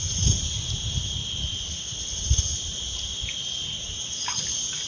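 Steady high-pitched chorus of insects, with a single dull thump about halfway through.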